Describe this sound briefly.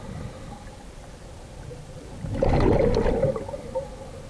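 Scuba diver's exhaled air bubbling out of a regulator, heard underwater through a camera housing.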